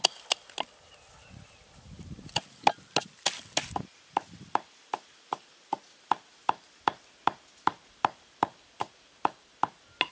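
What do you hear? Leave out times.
Pestle pounding in an earthenware mortar.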